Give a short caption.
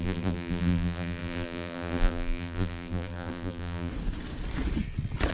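Trek Fuel EX 7 full-suspension mountain bike ridden fast on a sandy, wet dirt trail: tyres rolling and crunching, the bike rattling and knocking over bumps.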